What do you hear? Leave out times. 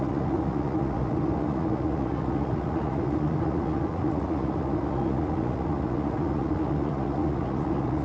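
Steady cabin drone of a Boeing 737-800's CFM56-7B engines in flight, heard from the forward cabin: rushing air noise with a low hum of several steady tones that holds unchanged throughout.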